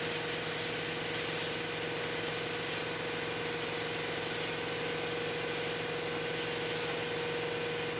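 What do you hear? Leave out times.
Vacuum cleaner running steadily with a constant whine, its hose nozzle working over the needle bed of a flat knitting machine.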